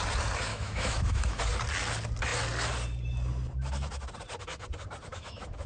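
Stiff-bristled hand brush scrubbing sawdust off freshly sawn white oak posts in repeated brush strokes. The strokes are lighter and quicker after about four seconds.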